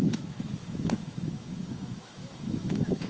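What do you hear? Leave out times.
Indistinct voices, with several sharp clicks scattered through.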